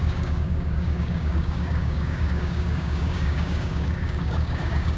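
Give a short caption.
Steady low rumble with a faint hiss over it, unchanging throughout.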